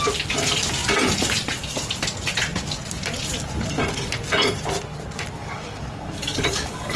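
Scissors snipping through folded colour paper: a few short, crisp cuts spaced a second or more apart.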